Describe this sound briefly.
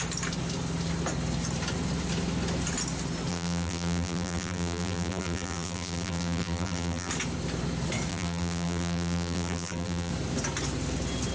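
Fishing boat's engine and hydraulic net hauler running with a steady, even drone. Scattered light clicks and rustles come from the gill net and gloved hands as the net is pulled in and fish are picked out.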